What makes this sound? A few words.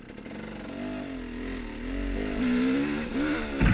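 dirt bike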